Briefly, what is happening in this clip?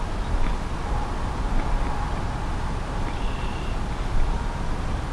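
Steady low rumbling noise of wind on the microphone outdoors.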